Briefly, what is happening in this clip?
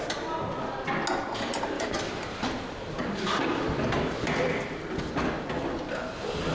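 Indistinct chatter of several people in a large, echoing hall, with scattered metallic clinks and knocks.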